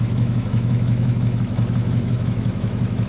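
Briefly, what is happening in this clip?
The engine of a 1972 Chevrolet donk running steadily at low speed as the car creeps along, a deep even hum with no revving.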